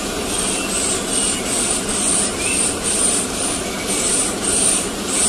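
Forest ambience: a steady hiss with short high-pitched chirps repeating irregularly about twice a second, and a few faint rising chirps.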